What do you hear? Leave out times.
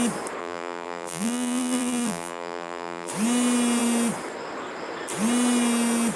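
Mobile phone vibrating.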